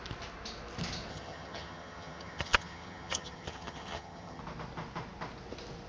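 Scattered light clicks and taps of a kitten's paws and claws on a hardwood floor as it pounces on a boot, with one sharper click about two and a half seconds in.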